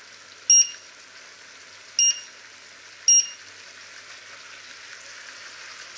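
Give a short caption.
An electric hob's touch-control panel beeps eight short times, in pairs and singles, as its power and timer are set. Underneath, asparagus simmers and sizzles in liquid in the pan.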